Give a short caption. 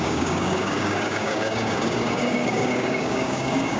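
Vintage Dalian streetcar.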